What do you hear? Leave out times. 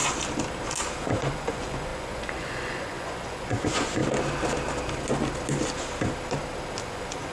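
Small buttons clicking lightly against each other and the tabletop as they are picked from a loose pile and pressed onto a glued canvas.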